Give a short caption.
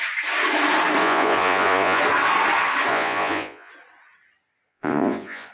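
Indian squat toilet pan being flushed to wash out its P-trap.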